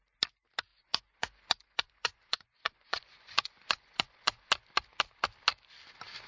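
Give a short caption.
A blade chopping into a green wooden sapling pole.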